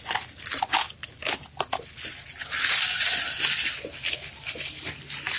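Plastic bubble wrap being unwrapped and crumpled by hand: a run of quick crinkles and crackles, with one longer continuous rustle lasting about a second near the middle.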